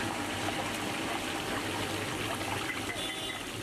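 Thin potato slices deep-frying in a large kadai of hot oil: a steady bubbling sizzle with fine crackling.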